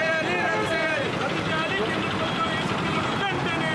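Protesters' voices shouting slogans, with street traffic noise behind.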